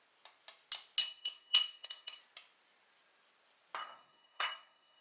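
Metal spoon striking and scraping a ceramic bowl: a quick run of about ten ringing clinks over two seconds as the seasoning mix is knocked out onto ground pork. Two short scrapes follow.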